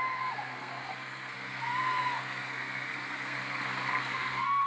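Sonalika tractor's diesel engine idling steadily, while people call out a few drawn-out shouts over it.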